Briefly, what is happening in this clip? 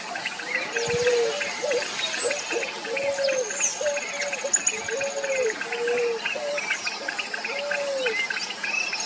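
Picazuro pigeon cooing.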